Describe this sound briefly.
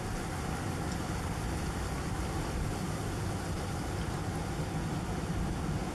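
Steady outdoor background rumble, strongest at the low end, with no distinct events.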